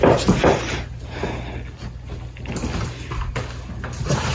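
A few light knocks and taps, then faint rustling of cardboard and packing paper near the end.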